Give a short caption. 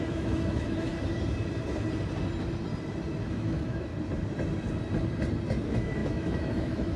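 Double-stack intermodal freight train's well cars rolling steadily past at a grade crossing: continuous wheel rumble and clacking on the rails, with thin steady ringing tones coming and going on top.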